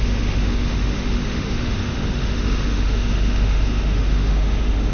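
Steady running rumble of the Humsafar Express, heard from on board as the train moves along the track.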